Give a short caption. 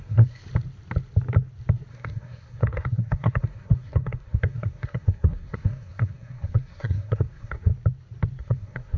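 Kayak moving through choppy sea.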